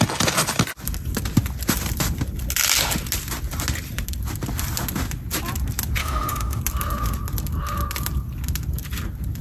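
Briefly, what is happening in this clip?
Wood campfire crackling as it is tended with a stick: scattered clicks and knocks.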